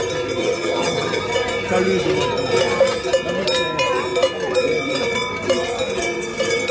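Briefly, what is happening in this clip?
Many cowbells clanging together without a break, a dense, steady jangle of overlapping metallic rings.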